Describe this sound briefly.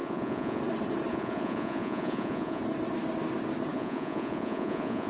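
Heavy construction machinery engine running steadily, a constant drone with a few faint ticks, from the SLJ900/32 mobile bridge erecting machine.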